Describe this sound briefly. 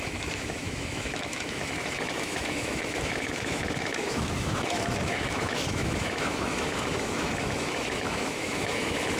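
Electric mountain bike riding down a dirt singletrack: a steady rush of tyre and trail noise from the bike.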